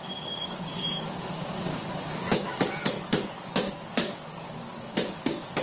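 Hands knocking on the top of an upturned stainless steel bowl sitting on a steel plate, to release the steamed khaman cake inside onto the plate. Sharp metallic knocks: a quick run of about six starting a little before halfway, then four more near the end.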